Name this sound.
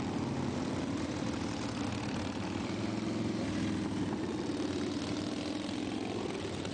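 motorcycles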